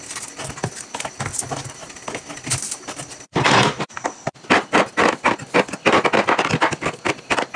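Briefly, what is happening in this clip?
Small paper drink cartons being set down, pushed and slid into place on refrigerator shelves and in clear plastic bins: irregular taps, knocks and scrapes.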